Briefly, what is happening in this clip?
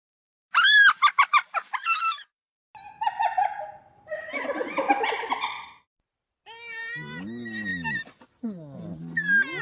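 Spotted hyenas calling.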